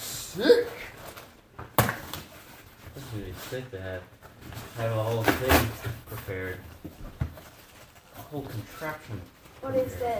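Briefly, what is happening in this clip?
Indistinct talking in a small room, broken by a few sharp knocks and rustles as a large cardboard box is handled and opened.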